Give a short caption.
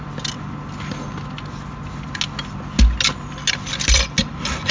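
Stainless steel mortise lock and lever handle worked by hand: a few faint metal clicks.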